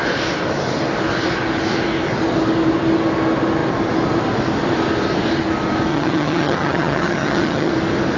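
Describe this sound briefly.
Steady jet-aircraft noise across an airport apron: a constant drone with a steady low hum and a steady high whine.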